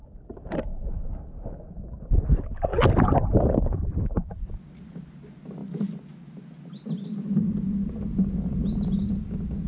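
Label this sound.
kayak pedal drive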